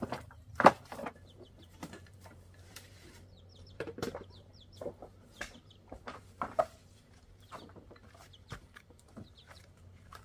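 Chickens clucking in short, scattered calls, the loudest about half a second in, among light clicks and knocks.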